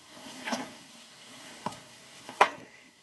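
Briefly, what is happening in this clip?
Tongs knocking and clinking against a metal baking tray and wire toaster-oven rack as sweet potatoes are turned over, a string of separate sharp knocks.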